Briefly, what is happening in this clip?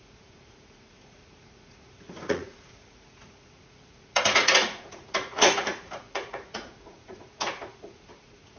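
Metal hand tools working on the window regulator's bolts inside a car door.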